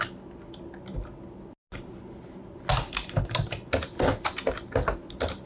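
Typing on a computer keyboard: a few keystrokes at the start, a pause of about two and a half seconds, then a run of quick, irregular keystrokes from about two and a half seconds in.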